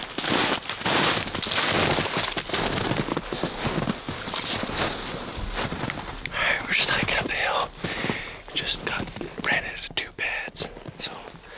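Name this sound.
footsteps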